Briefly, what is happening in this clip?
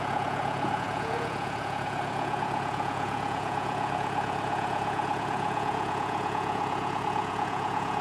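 Small narrow-gauge diesel shunting locomotive idling steadily.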